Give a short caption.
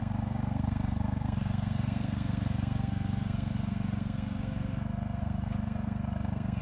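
STIHL MH700 petrol rotary tiller running steadily as its tines dig into the soil.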